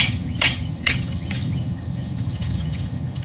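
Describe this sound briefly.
Claw hammer tapping a fossilized clam held in the palm to crack it open and expose the calcite crystals inside.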